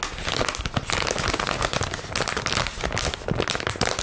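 Plastic candy packets crinkling and crackling as they are squeezed and handled close to the microphone, in a dense run of irregular sharp crackles.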